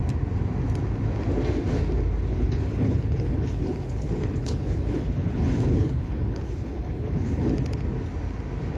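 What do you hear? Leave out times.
Steady low rumble of a Shatabdi Express passenger coach running at speed, heard from inside the carriage.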